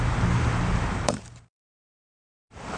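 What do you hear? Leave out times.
Sharp knocks and cracks of blows struck at a small plastic Lego motor.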